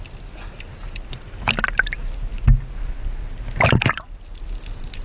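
Water sloshing and splashing around a handheld camera as it moves between underwater and the surface: a muffled low hiss broken by a splash a little before halfway, a low thump a second later, and a bigger splash about two-thirds through.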